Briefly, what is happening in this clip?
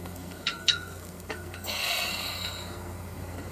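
An arrow shot from a bow: a couple of small clicks and a brief rustle as the shot is readied.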